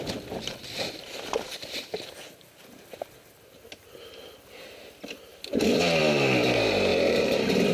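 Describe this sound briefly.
KTM dirt bike engine revving hard in bursts, its pitch sweeping up and down.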